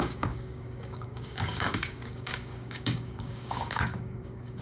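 A German shorthaired pointer nosing through dried treats on a wooden board: scattered light clicks and rustles as the hard chews shift and knock against the board, the loudest near the middle and about four seconds in.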